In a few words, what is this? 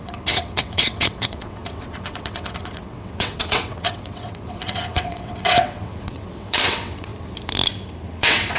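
ratchet wrench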